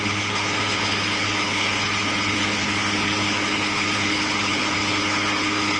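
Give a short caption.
Homemade tuna-can centrifuge spinning at about 6500 rpm inside a plastic bucket while cleaning waste oil. Its motor runs with a steady hum made of several fixed tones over a hiss.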